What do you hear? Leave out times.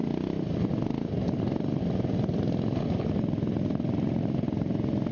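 Racing kart engines at close quarters, heard from onboard a kart at race pace.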